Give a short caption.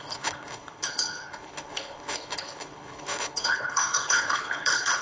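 A stick stirring copper sulfate into water in a glass jar. A few light taps come first.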